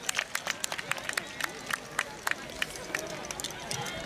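Scattered sharp claps that thin out toward the end, over the murmur of crowd voices.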